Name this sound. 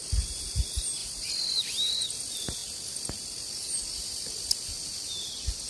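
insects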